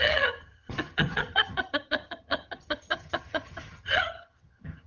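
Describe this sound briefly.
A person laughing.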